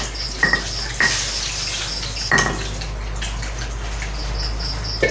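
Pestle knocking in a mortar as papaya salad is pounded and mixed: about five sharp knocks with a short ring, spaced unevenly.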